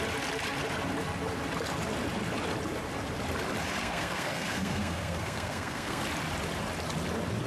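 Small sea waves washing and lapping against a rocky shore, in irregular gentle swells.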